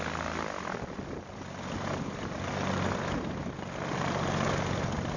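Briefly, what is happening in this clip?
Chevrolet auto engine on a propeller test stand, just started.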